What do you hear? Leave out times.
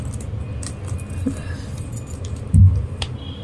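Light clicks and rattles of stiff plastic wire strands being handled and pulled through a hand-woven plastic bag.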